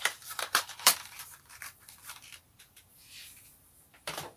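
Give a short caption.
Small glass essential-oil bottles and their cardboard box being handled: scattered clicks and taps, with rustling of cardboard and packaging.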